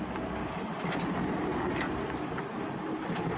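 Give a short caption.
Komatsu PC78US mini excavator's diesel engine running steadily under load while it digs, with scattered sharp knocks and clatter from the bucket working broken rock.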